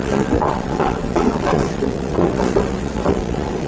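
Plastic disc golf discs clicking and scraping against one another as they are flipped through by hand in a cardboard box: a string of soft, irregular taps.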